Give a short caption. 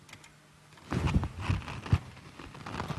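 Handling noise.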